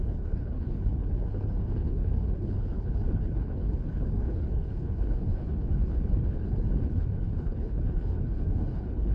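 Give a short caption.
A car driving on a snow-covered road, heard from inside: a steady, low rumble of road and engine noise.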